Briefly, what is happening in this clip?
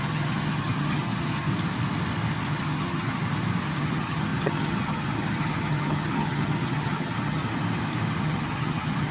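Hot oil sizzling steadily in a frying pan as milkfish pieces fry.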